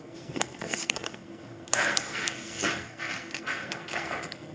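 Plastic Lego bricks being handled and pressed together: scattered small clicks and a few short rustling scrapes, the loudest about two to three seconds in.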